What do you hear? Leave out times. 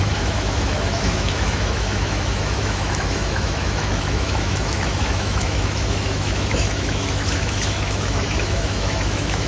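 Steady bubbling and trickling of water in aerated live lobster tanks, over a low steady rumble.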